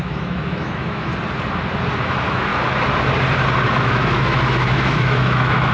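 A motor vehicle's engine running steadily with a low hum, growing gradually louder, as if approaching.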